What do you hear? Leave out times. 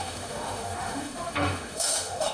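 Tomato sauce sizzling in a frying pan.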